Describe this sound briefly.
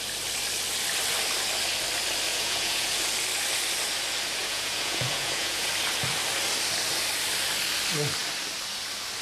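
Halved Indian mackerel deep-frying in a pan of hot oil.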